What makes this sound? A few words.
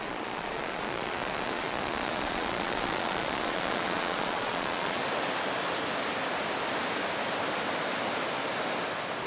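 river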